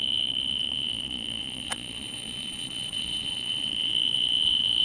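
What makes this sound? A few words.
high tone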